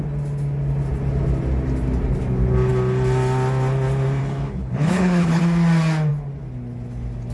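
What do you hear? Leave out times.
Nissan Pulsar track car's engine heard from inside the cabin, under hard driving on a circuit. The revs climb and fall repeatedly.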